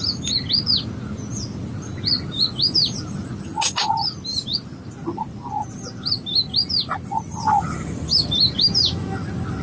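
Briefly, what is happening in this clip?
Forest birds calling.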